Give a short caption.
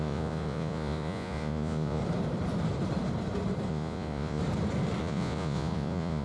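Freight train cars rolling past at steady speed: a continuous low rumble of steel wheels on the rails.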